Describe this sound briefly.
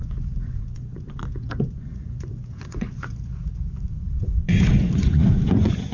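Light clicks and taps of fishing tackle being handled while bait is rigged on a hook, over a low steady rumble.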